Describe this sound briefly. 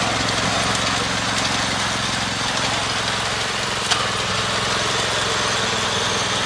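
Hyundai two-wheel mini tractor's 7 hp four-stroke engine running steadily under load as its reaper cuts standing wheat.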